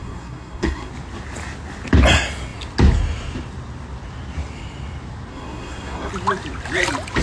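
Two sharp thumps about a second apart from a football being kicked, with faint distant voices near the end.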